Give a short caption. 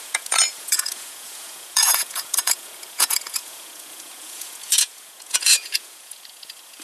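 A metal spoon clinking and scraping in a camp cookpot, and metal lids knocking against the cookware as a pot and kettle are handled. Scattered sharp clanks.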